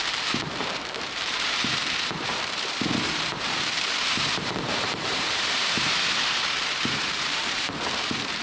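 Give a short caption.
Fireworks display.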